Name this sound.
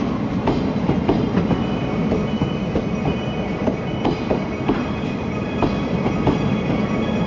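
train wheels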